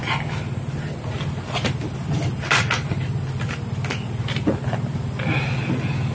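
Tarot cards being handled and laid down: scattered soft taps and clicks, the sharpest about two and a half seconds in, over a steady low hum.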